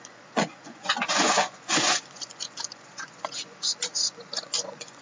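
Sealed foil hockey card packs being handled and slid across a stack: a string of crinkles and clicks, with a longer crinkle about one and a half seconds in.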